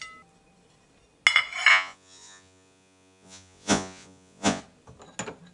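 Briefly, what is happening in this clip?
Ceramic plates and glassware clinking and knocking as they are lifted out of a dishwasher and set down on a fabric drying mat: many separate sharp clinks.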